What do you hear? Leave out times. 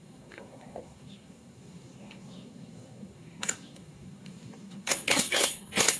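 A few light metal clinks as a socket and parts are handled.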